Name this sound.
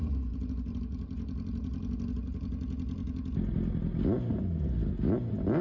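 motorcycle engine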